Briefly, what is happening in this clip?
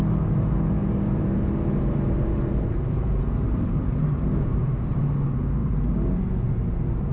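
In-cabin sound of a VW Golf 7 GTI TCR's turbocharged 2.0-litre four-cylinder driven hard on track, its note rising and falling with throttle and gear changes over road and wind noise.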